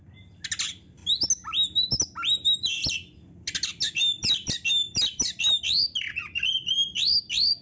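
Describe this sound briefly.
Oriental magpie-robin (kacer) singing loudly.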